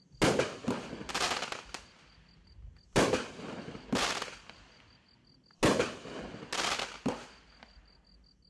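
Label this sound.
firework cake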